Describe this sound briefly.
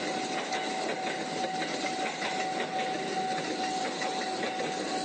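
KRL electric commuter train passing close by at speed: a steady rumble and clatter of wheels on rails, with a steady high tone running under it.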